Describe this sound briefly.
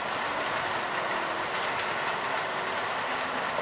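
Heavy summer rain falling steadily, a dense, even patter of drops.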